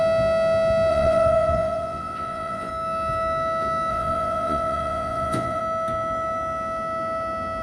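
Indesit condenser tumble dryer's condensate drain pump giving a loud, steady high-pitched whine, stepping down in loudness about two seconds in. The technician traces the noise to the drain pump, which he thinks is not draining the water properly; debris is later found in it.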